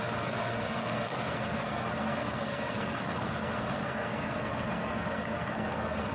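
CNC milling machine's spindle and end mill cutting a square pocket through an aluminium plate: a steady machining noise with a constant whine.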